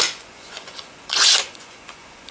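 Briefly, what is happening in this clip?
A thin handmade knife blade with a 17-degree edge slicing through sheets of paper.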